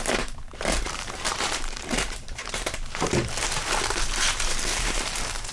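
Plastic courier mailer bag crinkling and crackling as it is slit with a utility knife and torn open by hand, with many short irregular crackles.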